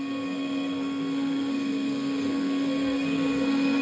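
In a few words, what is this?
angle grinder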